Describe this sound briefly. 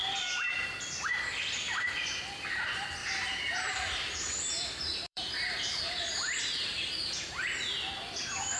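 Many songbirds chirping and whistling at once, short calls and quick pitch sweeps overlapping throughout.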